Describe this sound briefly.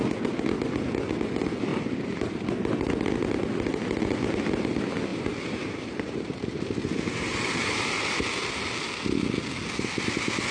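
Fireworks display: a dense, continuous barrage of bangs and crackling from ground fountains and aerial shells going off together.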